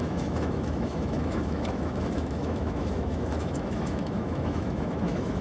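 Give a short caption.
Narrow-gauge train heard from aboard a coach: steady running noise with a few rail clicks.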